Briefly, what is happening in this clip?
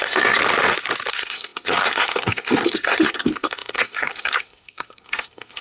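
Close-up crunching and chewing of crunchy chips.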